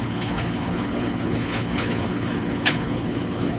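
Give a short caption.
Electric fan running with a steady hum.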